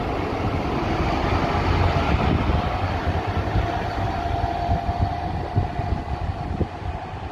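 City bus pulling away from the stop and driving off: engine and drive noise with a steady whine, loudest about one and a half to two and a half seconds in, then fading as it moves away.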